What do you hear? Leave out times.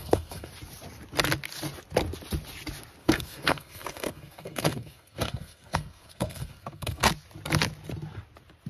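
Wet, rotting bark being pried and scraped off an alder log with a long-handled tool: irregular scrapes, cracks and knocks as chunks tear loose and fall.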